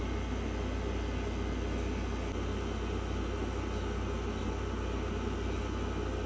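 CNC S1 wireless tattoo pen's brushless motor running steadily while its needle lines skin: a steady, even low hum.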